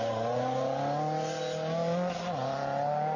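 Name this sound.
rally car engine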